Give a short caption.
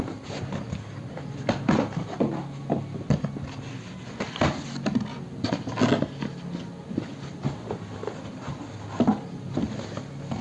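Plastic bag wrapped around a monitor rustling and crinkling as hands press and shift it in its styrofoam packing, with irregular sharp crackles, over a faint low hum.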